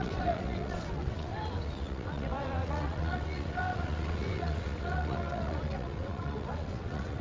Soundscapes > Urban
Feria Avenida Argentina Valparaiso
Soundscape. We can hear street vendors and people chatting in a market. Some truck engine sounds on the back. Recorden in Feria Avenida Argentina, Valparaiso, Chile.
field, south, market, Chile, Valparaiso, recording, america